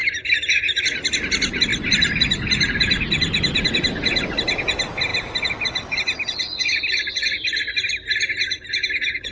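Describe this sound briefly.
Falconet calling.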